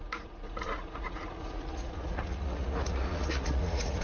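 Small clicks and clatter of tools and parts being handled on a workbench, a few sharp knocks at the start and lighter ticks after, over a low rumble that grows toward the end.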